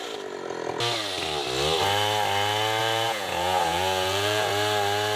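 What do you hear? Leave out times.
Large two-stroke chainsaw cutting into a thick tree trunk, its engine held at high revs and wavering in pitch as it bogs and recovers under the load of the cut.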